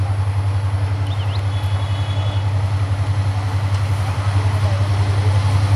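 Diesel locomotive of a passenger express approaching at speed: a steady low engine drone over the rumble of the train, growing gradually louder as it nears.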